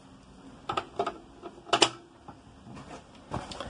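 A few scattered light clicks and taps from small items being handled on a desk, the loudest about two seconds in, over faint room tone.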